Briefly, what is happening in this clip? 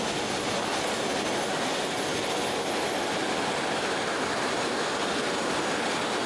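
Model RC jet turbine running.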